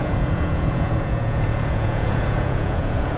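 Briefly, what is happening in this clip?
Yamaha MT-15's 155 cc single-cylinder engine running steadily under way in traffic.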